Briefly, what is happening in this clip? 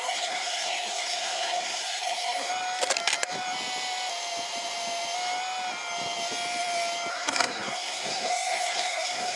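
Cat 304E mini excavator running under load with a steady whine, and a few sharp knocks.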